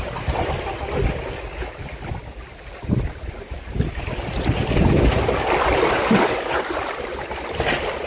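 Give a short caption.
Wind buffeting the microphone with small waves washing against a rocky shore.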